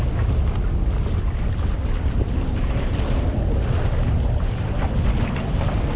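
Wind buffeting the head-mounted microphone, steady and heavy in the lows, with water rushing and splashing along the wooden hull of a proa under sail.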